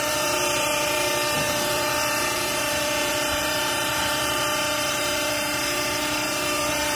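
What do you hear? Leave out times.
Clothes baler machine running with a steady motor hum and whine.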